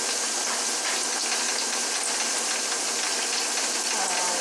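Beignets frying in a skillet of hot oil: a faint, steady sizzle with scattered light crackles.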